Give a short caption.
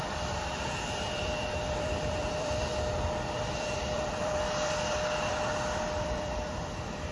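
Embraer 170 regional jet's CF34 turbofan engines heard from a distance while it taxis: a steady engine whine over a low rumble.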